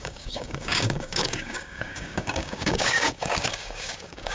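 Cardboard model box being handled and opened by hand: irregular cardboard scrapes and rustles, loudest about three seconds in.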